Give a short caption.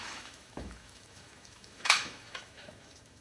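Instant Pot's stainless lid being lifted off and set down.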